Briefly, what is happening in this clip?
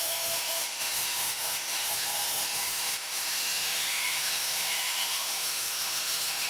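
Handheld angle grinder grinding the steel blade of a khara, a sacrificial chopper, to sharpen it: a continuous grinding hiss over the motor's whine, whose pitch dips and recovers as the disc is pressed into the metal.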